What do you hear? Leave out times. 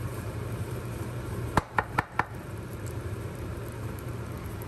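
Wooden spoon stirring fried rice in a pan.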